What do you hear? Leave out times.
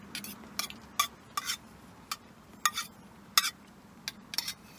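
A utensil clinking and scraping against a small camping pot while food is scooped out and eaten.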